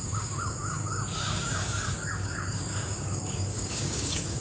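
A bird calling a quick run of about ten short, repeated notes, about four a second, that stops about two and a half seconds in. Under it are a steady, high insect drone and a low, steady hum.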